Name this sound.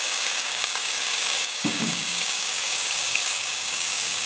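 frying food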